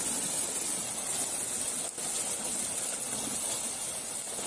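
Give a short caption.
Loud, steady splashing and churning of water as a dense mass of fish trapped in a drag net thrash at the surface.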